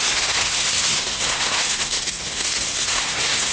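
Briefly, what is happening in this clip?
Plastic-gloved hands rubbing a wet, soapy Karachay wool felt slipper against bubble wrap: a steady crackling rustle of many small clicks, the sound of fulling the felt down to size.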